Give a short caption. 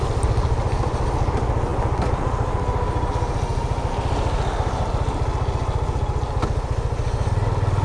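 Motorcycle on the road, heard from a helmet-mounted action camera: the engine runs steadily under wind rushing over the mic.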